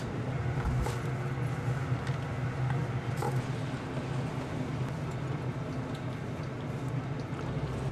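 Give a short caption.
Cooking at a takoyaki griddle.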